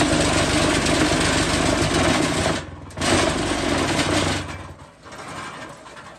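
Vibration motor of a sand-block vibro-press running with a loud, steady buzz while concrete mix is shaken down into the steel mould. It cuts out briefly about two and a half seconds in, runs again, then stops near the end, leaving the quieter scrape of a scraper pushing mix across the mould.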